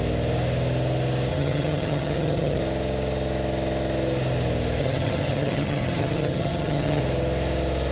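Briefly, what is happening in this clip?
Rayco RG50 stump grinder's engine running, its speed shifting up and down a few times.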